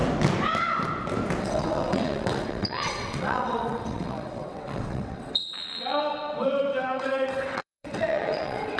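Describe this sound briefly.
Basketball bouncing on a hardwood gym floor during play, with players' and spectators' voices and shouts echoing in a large hall.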